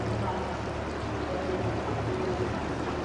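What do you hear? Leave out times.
Steady rush of running water in an indoor swimming pool, with a man's voice murmuring faintly underneath it.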